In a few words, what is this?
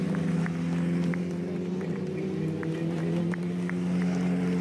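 motorcycle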